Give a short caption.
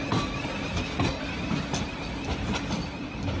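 Thameslink Class 700 electric multiple unit rolling slowly over points and rail joints.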